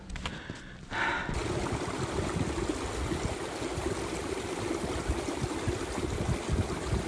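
Steady rushing noise that starts abruptly about a second in.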